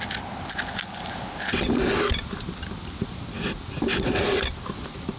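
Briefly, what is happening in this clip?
A large knife cutting through a green-skinned squash onto a wooden cutting board.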